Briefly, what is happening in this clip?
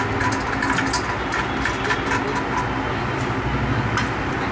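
Scattered light metallic clicks and knocks from the parts of a sheet-iron sewing-machine treadle stand being handled and fitted together, over a steady background hum.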